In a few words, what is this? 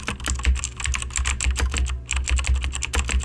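clicking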